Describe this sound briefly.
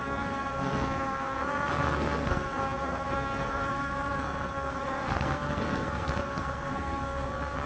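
Walkera Scout X4 quadcopter's motors and propellers buzzing steadily in flight, as several whining tones that drift slightly up and down in pitch.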